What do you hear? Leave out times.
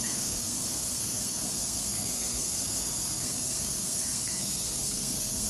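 Steady, high-pitched insect chorus, even and unbroken, with a few faint short chirps.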